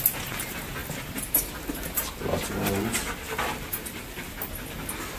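Footsteps crunching over debris on the floor, with a short low voiced murmur about two and a half seconds in.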